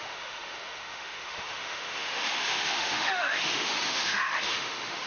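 Small sea waves washing and splashing against shoreline rocks, the surf noise swelling louder about halfway through.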